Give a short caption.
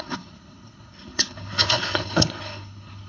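Scattered sharp clicks and scraping as a soldering iron and fingers work at the wire pads of a COB LED module and it is pried off the reflector's metal housing.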